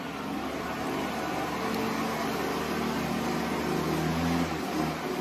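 Lawn mower engine running steadily, loud, swelling a little around the middle.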